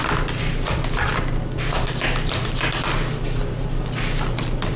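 A tarot deck being shuffled and handled by hand: a scatter of irregular soft card clicks and flicks.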